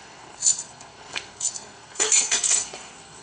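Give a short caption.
Metal measuring spoon clinking against glass measuring cup and bowl in scattered light taps.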